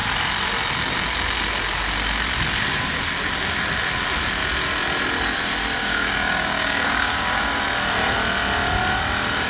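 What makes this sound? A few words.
machine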